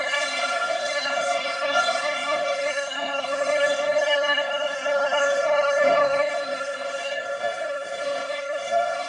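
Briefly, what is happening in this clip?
Federal Signal 2T22 two-tone outdoor warning siren sounding a loud, steady chord at full pitch for its monthly test. The level swells and eases slightly as the rotating horns sweep past.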